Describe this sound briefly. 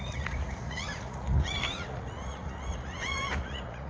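A flock of gulls calling overhead: many short, overlapping calls.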